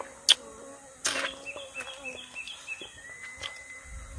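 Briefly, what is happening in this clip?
An insect buzzing in a faint wavering drone, amid several sharp rustles and knocks.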